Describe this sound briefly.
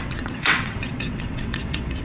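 A hen's egg is tapped and cracked against a small bowl.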